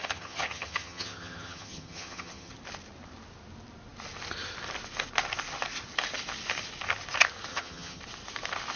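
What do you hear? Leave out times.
A cylinder-shaped plastic puzzle cube being twisted by hand.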